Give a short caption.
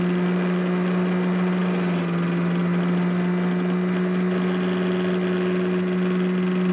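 Motor-driven key-duplicating machine running with a steady hum, its cutter wheel milling a brass KW1 key blank while the original key is traced.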